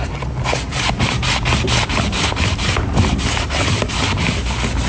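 Fine 800-grit sandpaper on a hand sanding block rubbed back and forth over a plastic intake manifold's flange, about three scratchy strokes a second, smoothing off heat-damaged, melted plastic.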